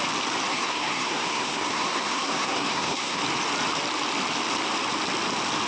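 Water spraying and splashing from the jets of a waterpark play structure, a steady even rush of water noise.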